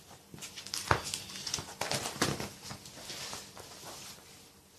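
Plastic pocket pages of a trading-card ring binder being turned by hand: a string of crinkles and small clicks, the sharpest about a second in, then a soft plastic rustle.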